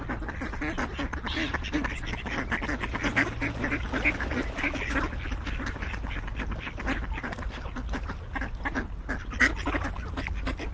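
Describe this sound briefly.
A flock of ducks quacking continuously, many short calls overlapping.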